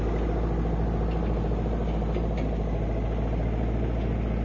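Mahindra 575 DI tractor's four-cylinder diesel engine running steadily as the tractor moves slowly forward.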